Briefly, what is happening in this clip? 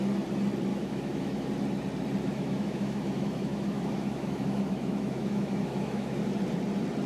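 Steady drone of a light single-engine airplane's piston engine and propeller, heard from inside the cabin.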